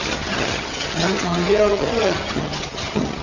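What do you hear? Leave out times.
A plastic bag rustling as it is lifted and handled.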